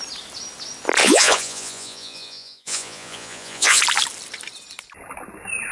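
Pond water splashing and sloshing as a stick is poked into the shallows, in two short bursts: about a second in and again about three and a half seconds in.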